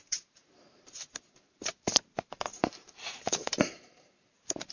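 Scattered clicks, taps and brief rustles of hands handling the recording camera close to the microphone as it is set up, busiest in the middle.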